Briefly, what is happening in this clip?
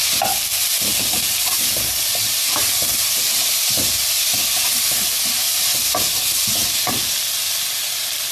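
Onions, green capsicum and spring onions sizzling as they are stir-fried in a non-stick wok, with a steady hiss.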